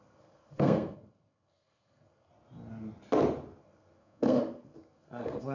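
Three heavy clunks of cut steel pieces being set down on a steel chequer-plate workbench: one about a second in, then two more a second apart past the middle, each ringing briefly.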